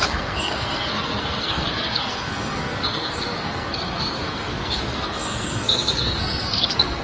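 Small songbirds chirping, with a run of short high calls in the middle and latter part, over a steady rushing hiss.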